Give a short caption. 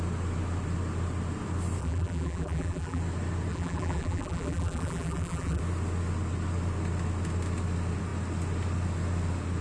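Chinese Model 2608 kerosene stove burning with a steady flame: an even low rumble with hiss that does not change.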